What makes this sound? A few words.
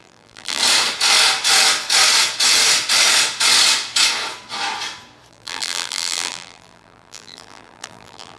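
power tool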